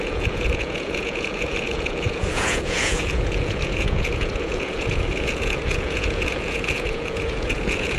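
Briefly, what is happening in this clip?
Mountainboard's large all-terrain wheels rolling over asphalt: a steady rolling rumble with a constant whine, and a few sharp clicks along the way.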